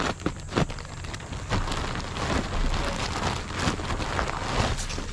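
Plastic courier pouch crinkling and rustling as it is pulled open by hand, with many sharp crackles.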